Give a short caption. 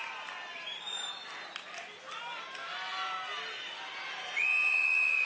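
Stadium crowd chatter, cut through by a referee's whistle.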